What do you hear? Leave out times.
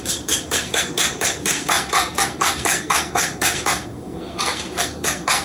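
Fork beating eggs in a well of flour on a marble pastry board.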